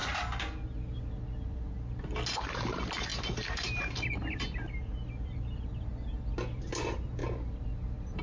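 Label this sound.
clinking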